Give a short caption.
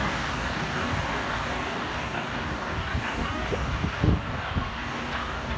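Heavy diesel truck engine idling steadily, with a few dull knocks along the way.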